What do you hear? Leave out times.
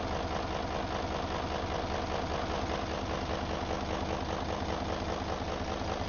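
Isuzu 10PD1 V10 diesel engine running steadily at idle.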